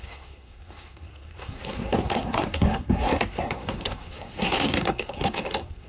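White PVC fence gate being pulled open by hand, its plastic panels and broken hinge clattering and scraping in a run of clicks and knocks, with a loudest burst about four and a half seconds in.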